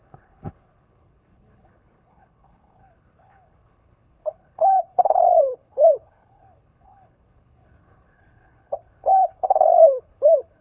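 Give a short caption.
Caged male spotted dove cooing.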